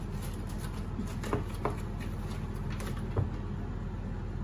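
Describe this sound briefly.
Foil butter wrapper crinkling and rustling as a block of butter is unwrapped by hand, with a few short sharp crackles, over a steady low hum.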